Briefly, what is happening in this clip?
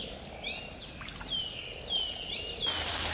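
Small birds chirping.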